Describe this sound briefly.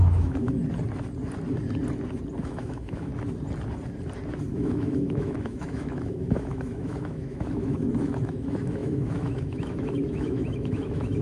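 Footsteps on a leaf-covered forest trail: irregular crunching steps over a steady low hum.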